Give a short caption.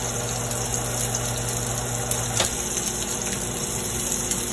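Steady hum with an even hiss.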